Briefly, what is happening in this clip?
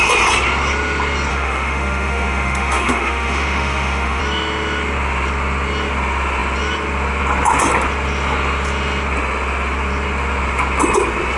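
Hydraulic excavator (Tata Hitachi Zaxis 120) working at a concrete building: its diesel engine runs steadily under load with a rising and falling hydraulic whine.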